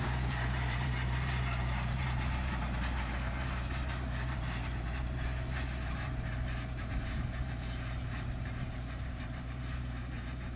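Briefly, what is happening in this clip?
Tractor diesel engine running at a steady speed while it pulls a rotary hay rake, with a hiss of the rake's turning tines sweeping the hay.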